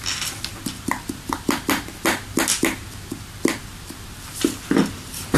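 Irregular light clicks and taps from handling small plastic pigment pots, their lids and resin mixing cups while mixing pigment powder into epoxy resin.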